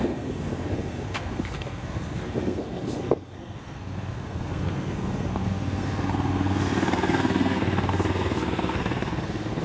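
A car engine running, getting louder about halfway through and easing off near the end, with people talking in the background.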